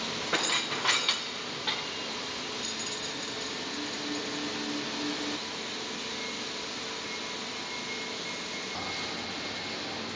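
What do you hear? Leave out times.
Heavy-industry plant noise.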